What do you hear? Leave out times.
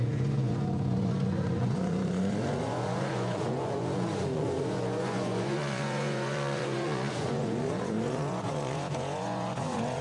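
Side-by-side UTV engine revving hard and dropping off over and over under load as it climbs a steep rocky hill.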